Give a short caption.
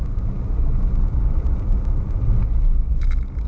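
Car interior noise picked up by a dashcam's built-in microphone. The engine is idling at a stop.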